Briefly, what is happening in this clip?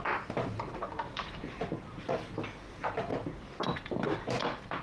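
Chess pieces clacking down on boards and chess clock buttons being pressed at several tables.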